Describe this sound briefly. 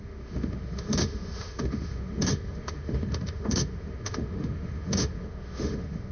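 Inside a car with the engine idling, a low steady rumble.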